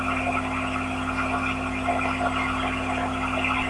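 Steady electrical mains hum under an even, steady hiss of car wash noise played back through a phone's small speaker.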